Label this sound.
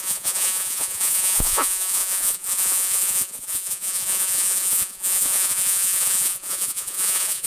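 rustling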